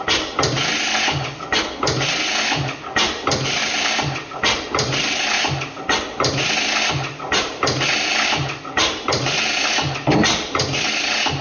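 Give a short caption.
A 15 hp Fairbanks-Morse Type N stationary engine running with a slow, even beat of clicks and thumps from its firing and valve gear.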